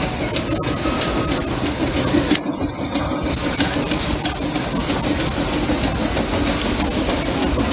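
Steam locomotive No. 76 pulling away from the station, a steady rush of steam and exhaust, with a low even hum joining about two seconds in.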